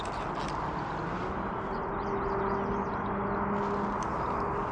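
Motorboat engine running steadily, a low even hum settling in about a second in over a constant rough rush.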